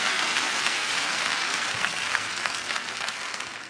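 Crowd applauding and cheering, fading away steadily; near the end it thins to scattered separate claps.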